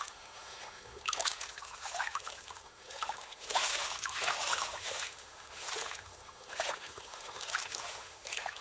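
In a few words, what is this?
lake waves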